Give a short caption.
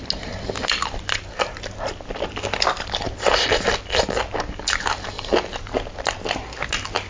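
A person biting and chewing chicken leg pieces by hand.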